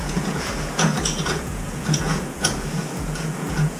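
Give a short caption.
Chrome flushometer valve being threaded by hand onto its wall control stop: irregular small metallic clicks and ticks as the metal parts turn and knock together.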